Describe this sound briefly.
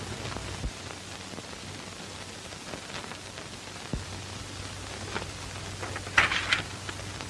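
Steady hiss of an old optical film soundtrack.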